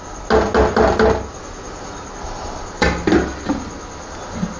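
Lid being set onto a cooking pot: a quick run of four clinks about half a second in, then a sharper knock at about three seconds followed by two lighter taps.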